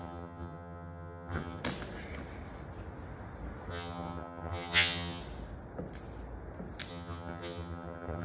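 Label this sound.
vinyl wrap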